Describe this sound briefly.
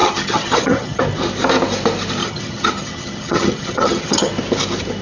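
A coffee-maker carafe being scrubbed inside with a sponge over a stainless-steel sink. Irregular knocks, clatter and rubbing come from the carafe against the sink and the utensils.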